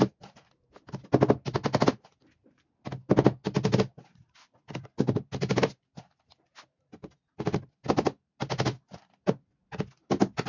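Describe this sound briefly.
Hammer driving small nails into a plywood panel, in bursts of very rapid blows separated by short pauses.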